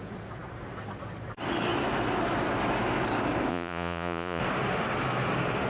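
A low, steady engine drone, as from the ferry, cuts off suddenly a little under one and a half seconds in. A louder, even rushing outdoor noise follows, with a couple of faint bird chirps.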